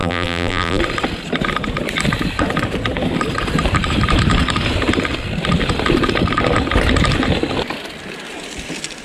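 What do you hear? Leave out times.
Mountain bike riding over a rooty forest trail: a continuous rush of tyre noise on roots and dry leaves, with many knocks and rattles as the bike hits bumps.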